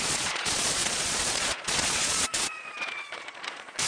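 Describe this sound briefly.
Handheld spot blaster firing coal slag abrasive on compressed air against rusty car suspension parts: a loud, harsh hiss in long bursts, cut by short breaks as the trigger is let off.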